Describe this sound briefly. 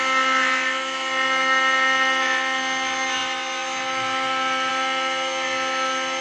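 Trim router spindle on a LEAD CNC 1010 running at high speed and carving into a wooden sign board: a steady high whine over the noise of the bit cutting wood.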